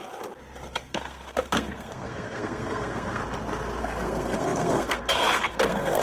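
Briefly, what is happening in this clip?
Skateboard wheels rolling over concrete, broken by several sharp clacks and slaps of the board hitting the ground.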